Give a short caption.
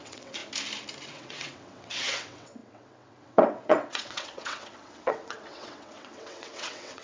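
Hands patting and pressing scone dough flat on a floured, parchment-lined metal baking tray: many soft irregular pats with rustling of the baking paper and occasional knocks of the tray.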